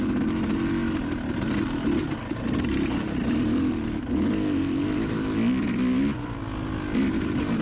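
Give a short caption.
Dirt bike engine running as the bike is ridden along a trail, its pitch rising and falling over and over as the throttle is rolled on and off.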